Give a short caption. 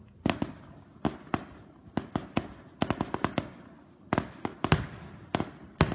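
Aerial fireworks shells bursting at a distance of a few blocks.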